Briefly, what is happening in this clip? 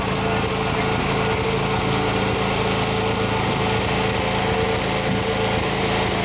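A small engine running steadily at a constant speed, a droning hum that holds one pitch.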